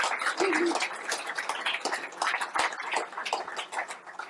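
Audience applause: many people clapping, with some voices mixed in, dying away near the end.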